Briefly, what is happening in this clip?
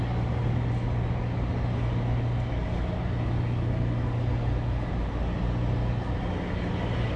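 Steady city street traffic noise.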